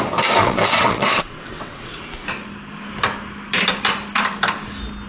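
Handling and tool noise from work under a car's hood: four quick rubbing, scraping strokes, then a scatter of sharp light metallic clicks and taps.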